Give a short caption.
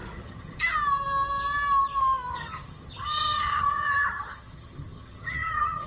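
Kitten meowing over and over.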